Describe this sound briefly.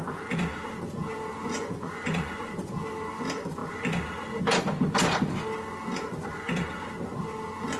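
Epson EcoTank ET-8550 inkjet photo printer printing: a quiet, even run of soft ticks as it works.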